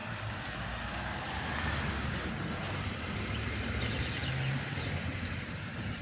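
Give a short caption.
A motor vehicle going by.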